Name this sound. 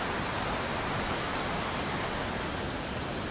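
river water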